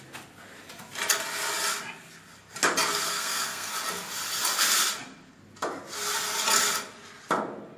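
A straightedge or trowel scraping across a sand-and-cement mortar bed laid for floor tiles, in three long scraping strokes each one to two seconds long. A sharp knock comes near the end.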